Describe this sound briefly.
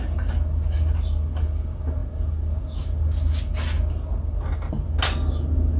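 Ei Melos Luxe radiogram switched on, giving a steady low hum, with handling clicks and knocks as a record is set on its turntable and played.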